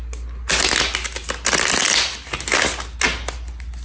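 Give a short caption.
Tarot cards being shuffled and handled as clarifier cards are drawn.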